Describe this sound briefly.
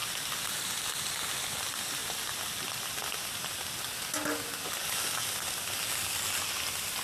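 Goat blood fry sizzling in a hot iron wok-like pan, a steady hiss.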